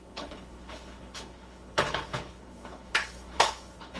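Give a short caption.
Several sharp knocks and clatters as a metal baking sheet piled with broken chunks of hardened potter's clay is carried and set down on a kitchen counter.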